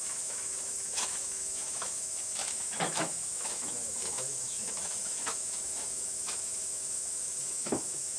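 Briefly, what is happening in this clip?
Steady high-pitched drone of summer insects, with a few knocks and clicks of things being handled and set down on tables.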